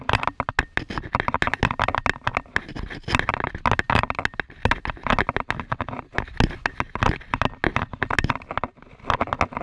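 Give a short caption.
Downhill mountain bike riding over a rough dirt and leaf-litter trail, heard through a rider-mounted action camera: a dense, irregular clatter of knocks and rattles from the bike and camera mount over bumps, with the tyres crackling over the ground. There are a couple of brief lulls.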